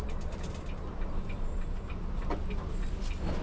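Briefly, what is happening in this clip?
Steady low rumble of a Volvo B11R coach's diesel engine and tyres at road speed, heard from inside the cabin at the front.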